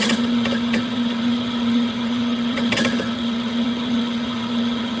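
Hemera 3D-printer extruder's stepper motor whining at one steady pitch as it feeds PLA filament through a Volcano hotend at a constant rate. A few sharp clicks come near the start, about three seconds in, and again at the end.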